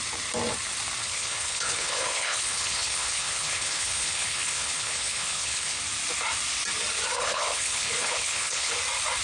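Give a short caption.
Ground beef and chopped tomatoes and onions frying in a cast iron skillet: a loud, steady sizzle.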